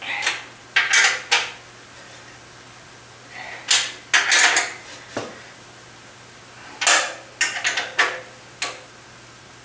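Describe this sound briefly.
Nuts and bolts on a sheet-steel drum sander stand being tightened with a wrench.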